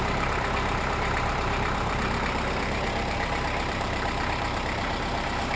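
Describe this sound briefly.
Tractor engine idling steadily while its front loader holds the lifted Jeep body tub.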